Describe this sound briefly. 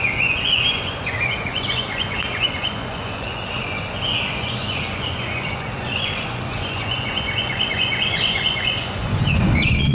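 Wild birds singing, a steady chorus of short chirps and trills.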